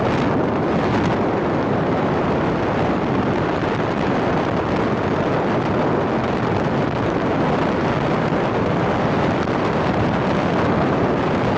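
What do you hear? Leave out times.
Steady road, engine and wind noise of a car driving along a highway, heard from inside the cabin, with a few brief swells of hiss.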